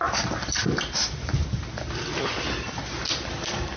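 Four-week-old Jindo puppies suckling at their mother's teats: faint, irregular wet sucking and smacking clicks.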